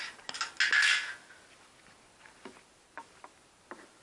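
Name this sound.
fuel cap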